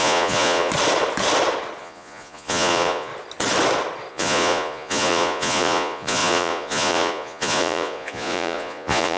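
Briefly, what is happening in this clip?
Shotgun fired in quick strings of shots at close range, each shot ringing out, the strings broken by short pauses.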